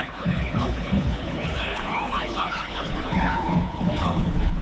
Peso da Regua, Lamego, Portugal. 23.06.2009 (the Porto wine way)
Peso da Régua, Portugal